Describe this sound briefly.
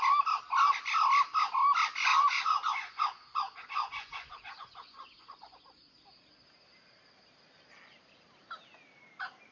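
Blue-winged kookaburras calling.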